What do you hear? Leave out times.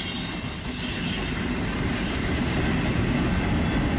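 Double-stack intermodal container train's well cars rolling past: a steady rumble of steel wheels on the rails, with high-pitched wheel squeal coming and going over it.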